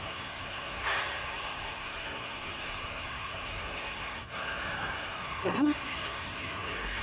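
Steady low hiss of room tone, broken by a quick sharp breath about half a second in and a short, louder gasp about five and a half seconds in: a person reacting tensely without words.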